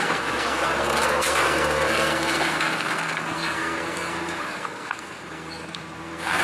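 John Deere tractor's diesel engine running as it tows a loaded Annaburger manure spreader past, steadily fading as it draws away. Near the end a louder rushing noise cuts in briefly.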